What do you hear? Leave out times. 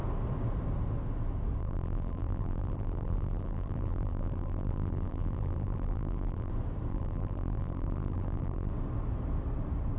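Car driving at steady highway speed: an even, unbroken rumble of engine and tyres on the road.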